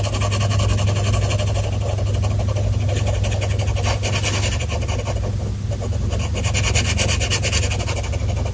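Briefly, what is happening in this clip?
Colored pencil scratching on paper as an area is colored in, with a dog panting and a low hum that comes and goes.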